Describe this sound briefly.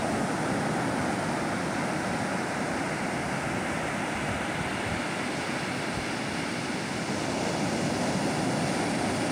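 Pacific Ocean surf breaking and washing up a sandy beach: a steady rush of water that swells and eases.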